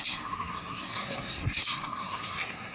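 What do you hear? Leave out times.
Small birds chirping faintly and on and off: a few short wavering trills and scattered thin high chirps.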